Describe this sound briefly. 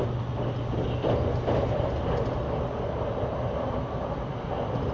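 Electric limited express train running, heard inside the carriage: a steady low hum under an even rumble of wheels on rail, with scattered clicks.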